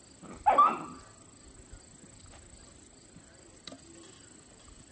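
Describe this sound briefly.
German Shepherd puppies, about seven and a half weeks old, vocalising at play.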